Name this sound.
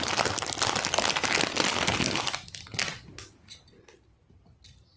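plastic packet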